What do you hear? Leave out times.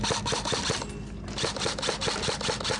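Airsoft electric guns (AEGs) firing full-auto.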